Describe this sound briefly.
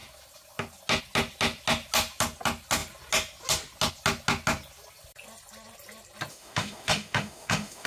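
A hammer striking split-bamboo slats, nailing them onto a bamboo frame.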